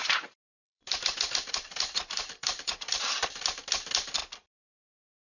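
Typewriter keys clacking in a quick, irregular run for about three and a half seconds, after a brief burst of noise at the very start.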